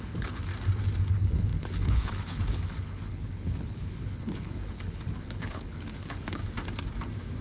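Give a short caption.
Car driving through heavy rain: a steady low rumble of tyres on the wet road under a hiss of rain, with two louder stretches of hiss.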